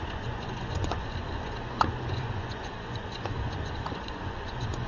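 A few scattered computer mouse clicks, the loudest about two seconds in, over a faint low hum.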